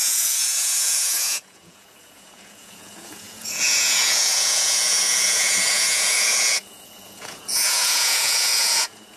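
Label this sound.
aerosol spray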